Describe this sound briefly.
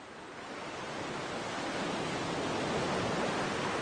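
Sea waves breaking and washing up a pebble shore, swelling and ebbing slowly.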